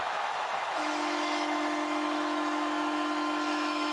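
Arena goal horn sounding a steady, held chord about a second in, over a cheering crowd, marking a home-team goal.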